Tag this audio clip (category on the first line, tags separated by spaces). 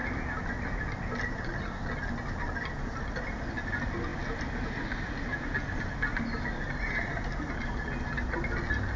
Soundscapes > Nature
field-recording modified-soundscape sound-installation weather-data